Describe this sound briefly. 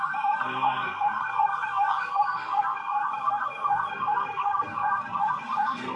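Police convoy siren sounding a rapid yelp.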